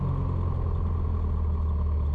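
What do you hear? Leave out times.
Light single-engine piston airplane's engine and propeller running with a steady drone, heard from inside the cockpit.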